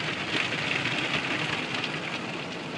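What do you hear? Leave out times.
Automatic car wash heard from inside the car: a steady rush of water spray and wash machinery on the car body.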